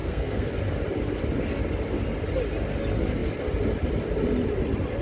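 Steady low rumble of a moving vehicle, with no sudden sounds.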